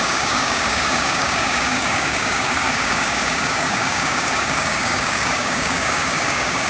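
Steady rush of running water from a mountain stream, an even unbroken hiss.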